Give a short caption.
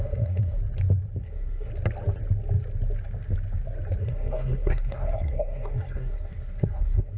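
Muffled underwater sound picked up by a submerged camera.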